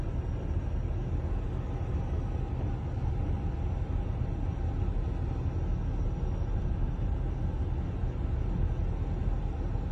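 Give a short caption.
Steady low rumble of a car driving on a rain-flooded road, heard from inside the cabin: engine and tyres on the wet road.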